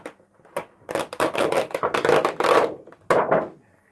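A thick acetate sheet being peeled off an adhesive cutting mat, with a run of sharp crackles and rustles that stops near the end.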